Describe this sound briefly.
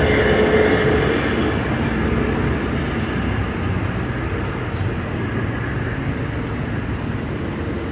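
A vehicle passing by.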